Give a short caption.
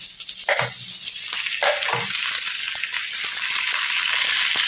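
Garlic, onion and meat trimmings frying in oil in a nonstick wok: a steady sizzle with scattered clicks and scrapes of a plastic spoon stirring.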